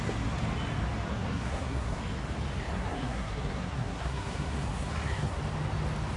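Steady street background noise: a low traffic rumble with faint voices mixed in.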